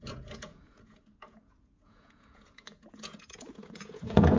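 Hand pipe cutter being turned around a copper pipe: runs of small scratchy clicks with a near-quiet pause of about a second. Near the end comes a louder noisy rush, the water left in the freshly cut pipe splashing out.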